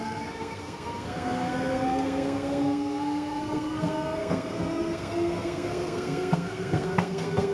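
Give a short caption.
Siemens/EFACEC 1TB2222 three-phase asynchronous traction motors of a CP 2300 series electric multiple unit under power as the train accelerates.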